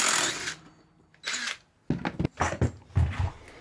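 Power drill running to back out a bolt, stopping just under a second in, followed by several sharp clicks and knocks of parts being handled.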